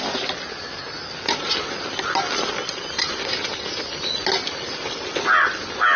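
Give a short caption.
A flat ladle stirring thick curry in a metal pot, knocking sharply against the pot a few times.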